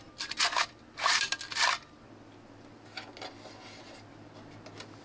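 Three short bursts of metal scraping and rattling in the first two seconds as a small, loose-fitting steel stove part is slid and handled, then a few faint clicks.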